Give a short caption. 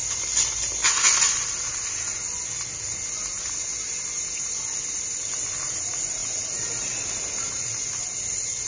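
Paratha cooking on a hot tawa.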